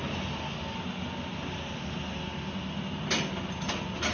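Hitachi hydraulic excavator's diesel engine running steadily as it works, with three sharp clanks close together near the end as the bucket goes into the gravel pile.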